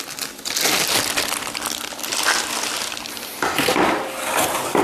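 Plastic packaging crinkling and cardboard being handled during an unboxing: irregular rustling, with sharper crackles about four and five seconds in as a small cardboard box is opened.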